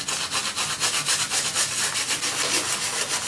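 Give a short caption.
Boar-bristle shaving brush scrubbing shave-soap lather into a stubbled scalp: a rapid, steady wet brushing, the lather being built up on the head.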